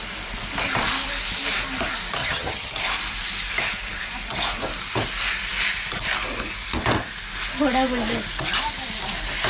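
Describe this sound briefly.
Chicken pieces and diced potato frying and sizzling in a kadai on a gas stove, stirred with a metal spatula: steady sizzle with frequent scrapes and clinks of the spatula against the pan.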